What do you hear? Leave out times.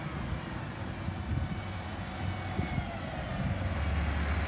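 Mack LR rear-loader garbage truck's engine running as the truck creeps up the street and pulls alongside, growing steadily louder, with a whine that rises and falls in pitch.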